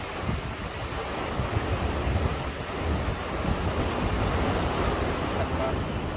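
Wind buffeting the microphone in gusts over a steady rush of waves at the shore.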